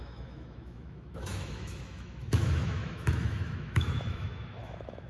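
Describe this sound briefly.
Basketball bouncing on a hardwood gym floor, dribbled in irregular runs of sharp bounces that ring in the large hall, with a few short high squeaks between them.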